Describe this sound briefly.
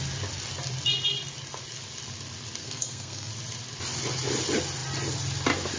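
Drumstick pieces and vegetables sizzling in oil in an aluminium pot while being stirred and scraped with a wooden spatula.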